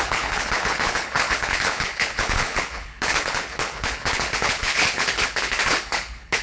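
Strings of firecrackers going off in a rapid, continuous crackle of sharp bangs, with a short break near the middle, stopping about six seconds in.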